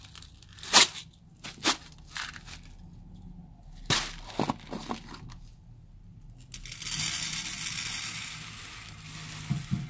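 Several sharp clicks as the plastic jar of purple decorative sand is handled and its lid taken off. Then, about six and a half seconds in, the coarse grains pour out onto a glass baking dish in a steady stream lasting about three and a half seconds.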